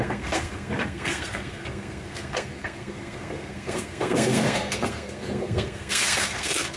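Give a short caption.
Kitchen handling sounds at the counter: a string of small knocks and clicks as things are picked up and set down.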